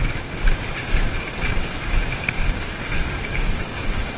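Hiker's footsteps on a wet, muddy dirt track, about two steps a second, with a few light clicks that come with the walking.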